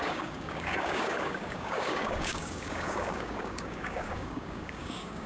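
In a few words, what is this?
creek water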